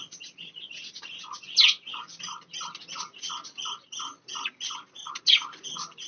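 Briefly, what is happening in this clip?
Budgerigars chirping.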